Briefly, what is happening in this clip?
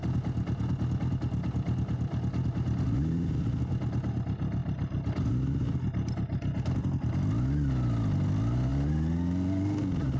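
Motorcycle engine running at low revs with a few small throttle blips.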